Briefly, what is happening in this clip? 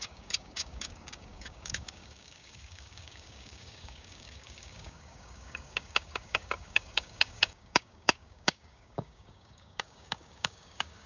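Small clay jar being tapped with a knife to crack it open.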